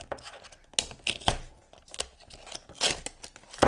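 Foil and plastic wrapping of a toy blind pack being torn open and crinkled by hand, with irregular crackles and sharp clicks, and a louder knock near the end.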